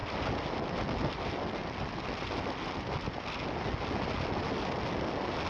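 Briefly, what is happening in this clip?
Distant SpaceX rocket's engines during launch: a loud, steady rumble heard across open water.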